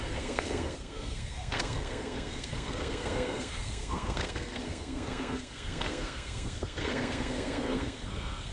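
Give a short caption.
Mountain bike riding fast down a dirt singletrack: tyres rolling and crunching over dirt and roots, with scattered knocks and rattles from the bike and a deep rumble of wind on the camera microphone.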